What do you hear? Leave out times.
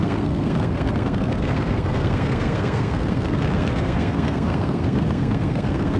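BMW S1000RR inline-four engine running at a steady highway cruise, heard from the rider's position under heavy wind rush on the microphone.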